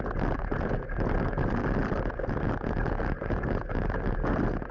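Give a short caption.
Continuous wind rush and road rumble from riding a bicycle, with wind buffeting the action camera's microphone; the noise dips briefly again and again.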